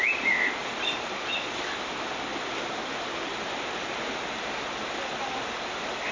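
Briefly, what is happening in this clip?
Stream rushing over stones, a steady hiss of flowing water, with a songbird singing two short bursts of quick, warbling chirps.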